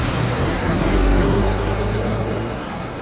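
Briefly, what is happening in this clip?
An SUV driving past close by.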